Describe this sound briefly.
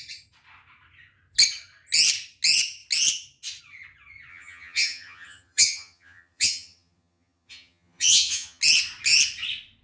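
Lutino rosy-faced lovebirds calling: short, shrill chirps in quick clusters, on and off, with gaps of silence between them.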